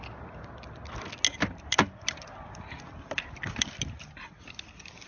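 Keys jingling and a quick run of clicks and knocks as a person opens a car door and gets in, the loudest knock about one and a half seconds in.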